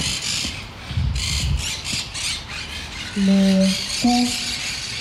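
A woman's voice making bird-like sounds: hissing over the first few seconds, then two short held squawk-like notes, the second pitched a little higher.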